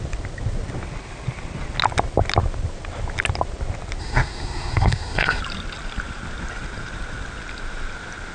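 Handling noise of an action camera held underwater in a river: a handful of sharp knocks and water sloshing around the housing, loudest at about two seconds. After about five and a half seconds the camera leaves the water and only a faint steady hiss of flowing water remains.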